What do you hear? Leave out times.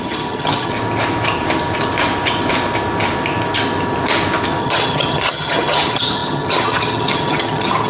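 Metal chopsticks and a metal spoon clinking and tapping against stainless steel food trays and ceramic bowls during a meal. The strikes come irregularly, some with a brief metallic ring, and bunch into quick runs of clinks now and then.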